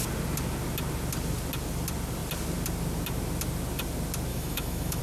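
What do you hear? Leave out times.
Steady low rumble of blizzard wind and road traffic.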